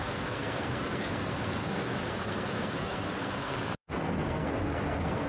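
Rushing water of a rocky stream sliding over rock slabs and small cascades, a steady rush; it cuts out for an instant about three and a half seconds in.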